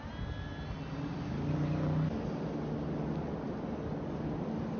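Road traffic: cars driving past on a busy city road, a steady engine and tyre rumble that swells slightly about one and a half seconds in.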